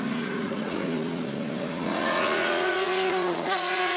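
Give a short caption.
Cosworth DFV V8 racing engine of a Lola T280 running hard around the circuit, its pitch climbing through each gear and dropping sharply at the gear changes.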